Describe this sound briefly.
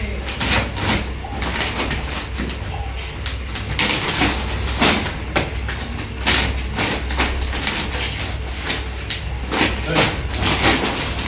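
Plastic bags crinkling and rustling, with dry soybeans shifting and pouring as they are scooped and packed into bags, over a steady low hum.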